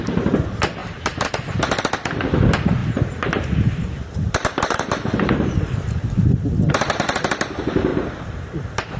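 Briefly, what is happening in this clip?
Small-arms gunfire.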